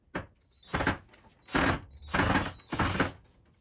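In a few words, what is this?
cordless drill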